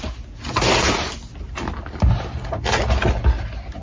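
Paper rustling as printed pattern sheets are handled and shuffled, with a dull thump about two seconds in.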